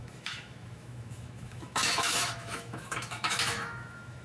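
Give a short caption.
Sheet-metal burner front panel being handled on a workbench: a few light clicks.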